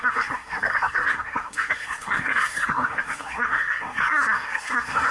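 A flock of domestic ducks quacking, many short overlapping calls with no break.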